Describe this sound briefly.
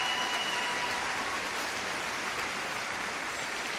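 Arena crowd applauding steadily after a figure skating program, with a few faint whistles or calls over the clapping.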